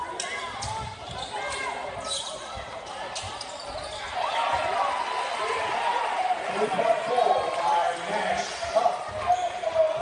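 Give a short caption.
Basketball bouncing and dribbling on a hardwood gym floor, with sharp impacts throughout, over the steady chatter of a crowd in an echoing gymnasium.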